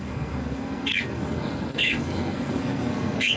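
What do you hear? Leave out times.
Budgerigar giving short, sharp chirps, six in all at uneven intervals.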